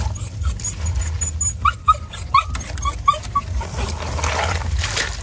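A dog whimpering and yipping, with a few short rising whines about one and a half seconds in and a quick string of short yips a little after. Clattering knocks and a low steady rumble run underneath.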